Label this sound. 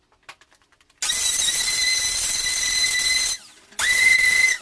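air tool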